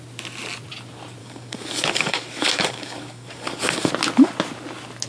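A few short bursts of crisp crunching and crackling, from a small lemon tea biscuit being bitten and chewed and its snack bag being handled.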